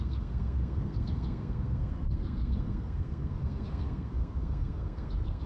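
A bird calling over and over: short runs of three or four quick, high chirps, each dropping in pitch, about every second and a half. Under it is a steady low rumble, with a soft thump about two seconds in.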